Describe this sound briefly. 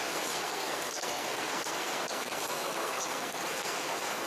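Steady rush of water running over bedrock into a pool, with faint short high ticks scattered through it.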